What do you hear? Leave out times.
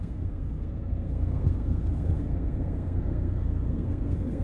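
Low, steady rumble of a car driving slowly over a rough, potholed dirt road, heard from inside the cabin.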